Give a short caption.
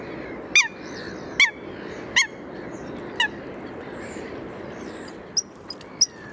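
Eurasian coots calling.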